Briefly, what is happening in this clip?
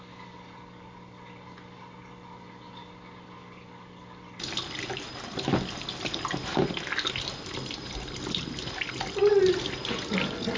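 Kitchen tap running into a stainless-steel sink, the stream splashing over hands being washed, with irregular louder splashes.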